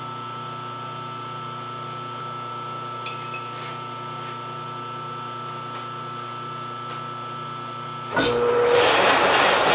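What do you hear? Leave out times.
Large American Tool Works engine lathe running with a cast-iron transmission housing spinning in it.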